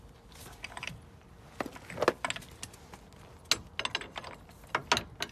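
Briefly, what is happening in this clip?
Irregular metallic clinks and clicks of a socket and extension bar being fitted onto the front hub's driveshaft nut.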